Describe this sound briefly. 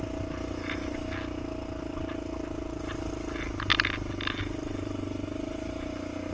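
Honda TRX400EX quad's single-cylinder four-stroke engine running steadily while riding a rocky dirt trail.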